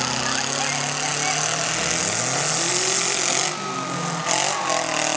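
Several small-car engines revving and running hard in a mini-car demolition derby, their pitch rising and falling as the cars accelerate and back off.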